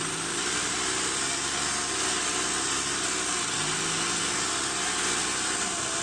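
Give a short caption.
A 1970s Sears riding mower and a Polaris 250 ATV running hard against each other in a pull, their small engines under load with the pitch wavering up and down.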